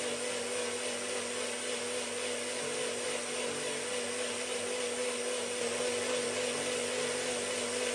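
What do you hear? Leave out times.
Electric blender running at full speed, blending vegetables into a paste: a steady motor hum over a loud whirr, starting abruptly.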